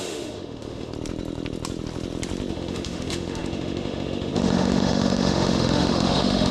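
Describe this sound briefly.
Chainsaw cutting up the branches of a fallen tree, its pitch wavering as it bites into the wood. It runs in bursts and winds down when released after each cut.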